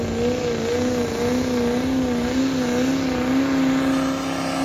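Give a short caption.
Diesel pickup truck engine running hard under load while pulling a weighted sled, its pitch wavering up and down.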